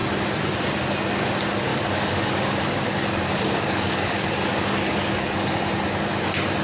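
Steady mechanical running noise with a constant low hum and one faint click about six seconds in.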